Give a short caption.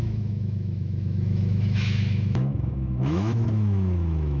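BMW M52B28 2.8-litre inline-six starting.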